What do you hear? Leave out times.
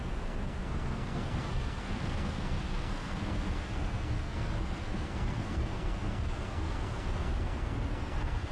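Seljalandsfoss waterfall plunging into its pool at close range: a loud, steady rush and rumble of falling water, with wind and spray buffeting the microphone.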